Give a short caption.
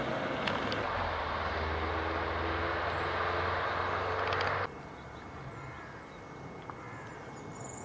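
Road traffic passing on the bridge.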